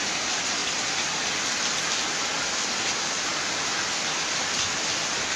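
Heavy downpour of rain falling steadily, an even hiss with no breaks.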